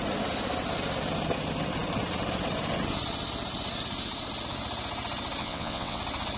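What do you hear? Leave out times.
Engine-driven homemade circular sawmill running steadily, its large blade cutting lengthwise through a log.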